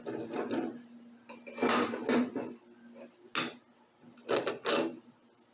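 Handling clatter of a clear plastic centre-finding square and a wooden blank being turned, set down and marked on a metal worktop: several short knocks and scrapes, the loudest about two seconds in and a quick pair around five seconds in. A faint steady hum lies underneath.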